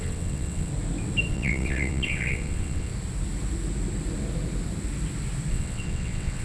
行天宮, Beitou District, Taipei City - birds, Aircraft flying through